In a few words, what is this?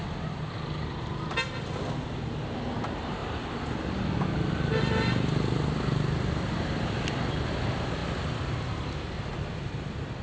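road traffic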